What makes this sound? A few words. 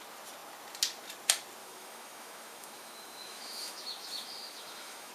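USB plug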